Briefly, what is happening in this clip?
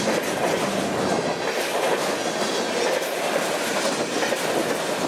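Empty centerbeam flatcars of a freight train rolling past at speed, a steady clatter of steel wheels on the rails.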